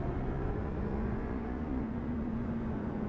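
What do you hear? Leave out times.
Yamaha MT-03's parallel-twin engine running under way, its pitch rising and falling several times as the bike accelerates and eases off.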